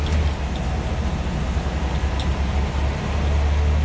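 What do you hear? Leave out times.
Scania OmniDekka double-decker bus's diesel engine being driven hard, heard from inside the passenger saloon. It is a loud, steady low drone, with a fainter whine that rises and falls in pitch over and over.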